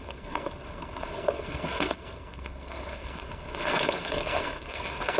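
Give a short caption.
Scattered scrapes, clicks and rustles of shoes, hands and clothing against sandstone as a hiker scrambles up a rock crack.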